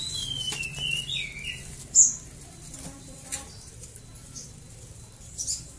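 Male olive-backed sunbird (sogon) giving a short warbling twitter in the first second or two, then one sharp, very high chirp about two seconds in, followed by a few faint ticks. A steady low hum runs underneath.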